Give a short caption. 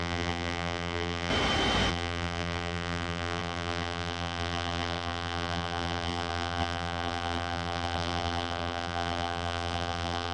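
Airbus Beluga XL's twin Rolls-Royce Trent 700 jet engines running at taxi power.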